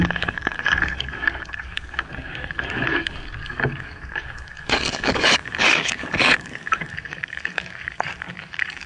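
Hands squashing a Twinkie sponge cake under water in a tank: crackling, small clicks and water swishing, with three louder swishes between about four and a half and six and a half seconds in, over a faint steady high tone.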